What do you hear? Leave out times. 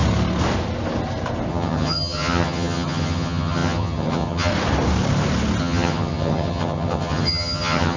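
Track tamping machine at work: the machine's steady mechanical din rises and falls in a regular cycle as the tamping tines work the ballast.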